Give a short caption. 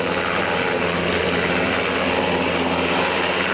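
Military helicopters hovering low over the water, their rotors and engines running steadily.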